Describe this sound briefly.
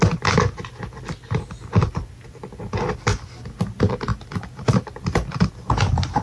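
Hands working a small toy free of its packaging: irregular light clicks and taps.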